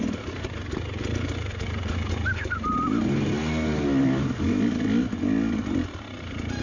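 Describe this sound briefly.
Dirt bike engine revving up and down in short, uneven bursts as the bike is worked slowly through a rocky creek crossing.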